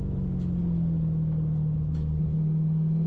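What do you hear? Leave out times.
Car engine under hard driving heard from inside the cabin.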